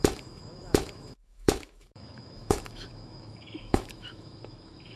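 Six sharp, heavy chopping blows struck about a second apart, over a steady high-pitched drone of cicadas.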